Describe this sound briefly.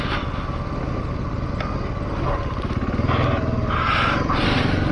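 Single-cylinder 650 cc dual-sport motorcycle running steadily while being ridden, over a heavy rumble of wind on the microphone.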